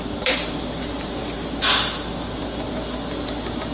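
A sharp click about half a second in, then a soft, sticky press and a few faint light ticks as a blue Crayola washable marker's tip dabs dots into soft white slime.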